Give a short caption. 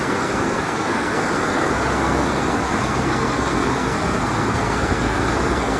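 The Daiya River rushing in a steady, even flow of water.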